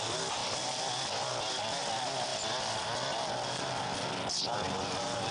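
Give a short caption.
String trimmer running steadily while cutting grass, in several short clips joined together.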